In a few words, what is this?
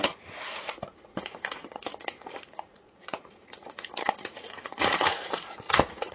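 packaging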